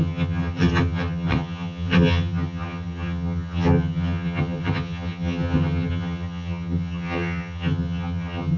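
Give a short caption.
Laser dinghy sailing through choppy water, heard from a camera on its deck: water rushing and slapping against the hull, with irregular knocks and slaps.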